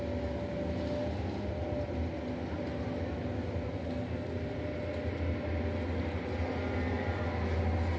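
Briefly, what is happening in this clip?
Doosan crawler excavator's diesel engine running steadily under load as the machine works its way out of a muddy pit, with higher tones that come and go over the low engine drone.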